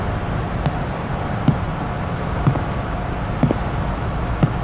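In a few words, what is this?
clicks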